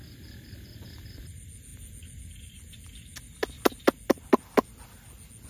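Night insects chirping steadily, with a run of six loud, sharp animal calls in quick succession, about four a second, near the middle.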